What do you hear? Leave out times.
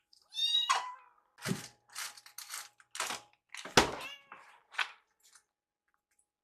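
Young kittens mewing several times in high-pitched calls, begging for food as it is being prepared, with a few short sharp knocks in between.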